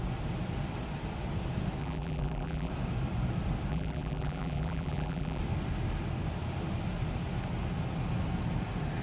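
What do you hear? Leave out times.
Steady rumble and hiss of a car driving in heavy rain, heard from inside the cabin: engine and road rumble under the wash of wet tyres and rain on the car.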